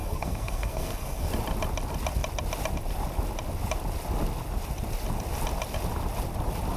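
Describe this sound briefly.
Steady wind buffeting on the microphone, a loud low rumble, over the rush of water along a J-35 sailboat's hull under sail.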